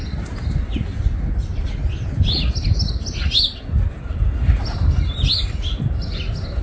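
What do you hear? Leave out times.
Garden birds chirping: many short, high calls scattered throughout, over a constant low rumble.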